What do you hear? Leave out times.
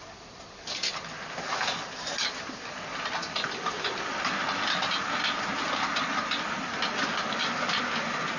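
OO gauge model train running over the layout's track, its wheels clicking irregularly over rail joints and points.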